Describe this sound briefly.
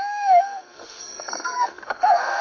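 A team of harnessed husky-type sled dogs howling and whining.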